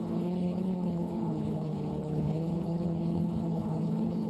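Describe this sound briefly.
Four brushless motors and propellers of a DJI F450 quadcopter humming loudly, heard from a camera mounted on the frame. The pitch dips and recovers several times as the throttle changes.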